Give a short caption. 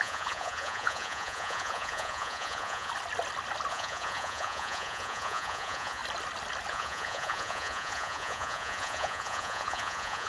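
Shallow forest creek flowing over a small riffle of stones and fallen leaves: a steady babble and trickle of running water.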